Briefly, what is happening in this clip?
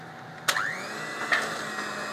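Electric mixer beating cake batter.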